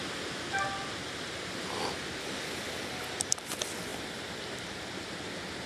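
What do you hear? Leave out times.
Steady rushing of river water and wind, an even noise with no rhythm.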